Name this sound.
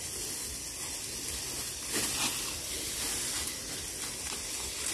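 plant rustling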